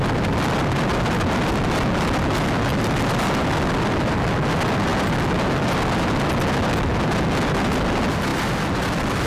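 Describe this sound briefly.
Heavy wind noise buffeting the microphone of an electric scooter riding at speed.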